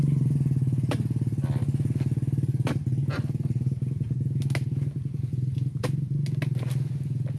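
A small engine running steadily with a low, even drone. Over it, several sharp knocks as a pole-mounted oil palm chisel (dodos) strikes the palm's frond stalks.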